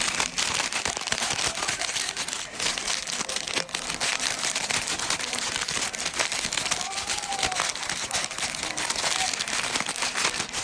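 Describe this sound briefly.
Bag of Flamin' Hot Cheetos squeezed and crushed by hand: a dense crinkling crackle of the snack bag and the chips breaking inside it.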